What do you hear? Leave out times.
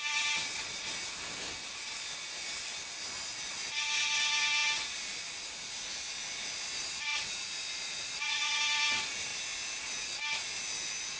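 Central Machinery narrow-belt bench sander running while a steel blank is ground on the belt, a steady harsh hiss of abrasive on steel.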